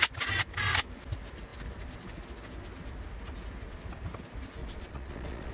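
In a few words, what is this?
metal parts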